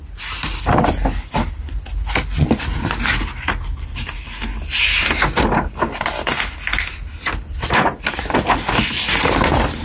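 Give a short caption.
Paper pages of a picture book being turned by hand: repeated rustling swishes and soft flaps of paper, with scattered small taps as the pages are handled.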